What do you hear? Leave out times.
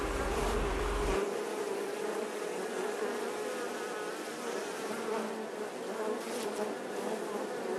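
Many honeybees buzzing in a steady, continuous hum.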